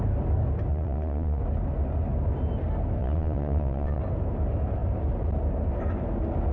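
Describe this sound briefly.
Scania bus cruising on the highway, heard from the driver's cab: a steady, loud low rumble of engine and tyre noise.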